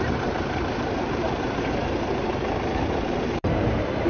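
Steady hum of idling vehicle engines, broken by a momentary dropout near the end.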